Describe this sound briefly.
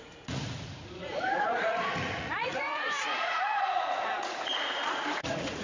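A volleyball is struck and bounces again and again on a wooden gym floor. Children's voices shout in the large hall, and several short high squeaks are heard.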